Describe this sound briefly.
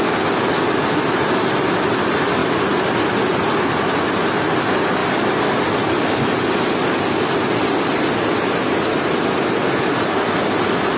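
Muddy rainwater runoff rushing down concrete steps and across a path during heavy rain.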